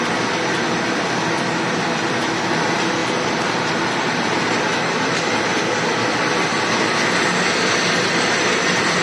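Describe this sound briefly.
Automatic cardboard V-cutting grooving machine running, cutting V-grooves in rigid-box boards as they feed through, heard as a dense, steady machine noise.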